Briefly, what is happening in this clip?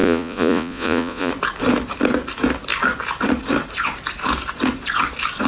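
Thin ice being bitten and chewed.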